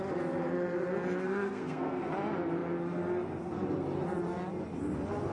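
Engines of several Pro Lite short-course off-road race trucks running hard together, each rising and falling in pitch as the trucks accelerate and back off through the turns.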